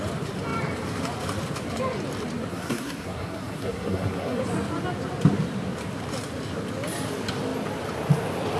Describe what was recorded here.
Recordist: Liviu Ispas, Description: On a bench in front of the Healthcare Center on a sunny day. People, bikes, cars, motorcycles. Busy traffic and people talking. Recorded with ZOOM H2N Handy Recorder.